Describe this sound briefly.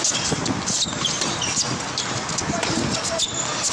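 Tennis rally on an outdoor hard court: a string of sharp pops from racket strikes on the ball and the ball bouncing off the court, with brief squeaks from sneakers on the hard surface.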